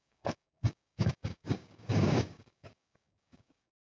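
Handling noise: a few soft clicks and taps, then a short rustle a little after two seconds.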